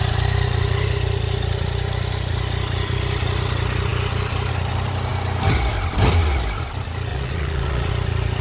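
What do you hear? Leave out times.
Yamaha MT-09 Tracer's 847 cc three-cylinder engine idling steadily.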